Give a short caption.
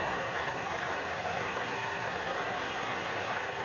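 Truck-mounted borewell drilling rig running steadily at work, its engine and air compressor making a loud, unbroken drone while water and rock cuttings gush out of the borehole.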